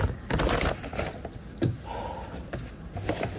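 Printed foundation paper and cotton fabric rustling and brushing under the hands as a paper-pieced quilt block is handled and smoothed flat, in a few short, irregular rustles and soft taps.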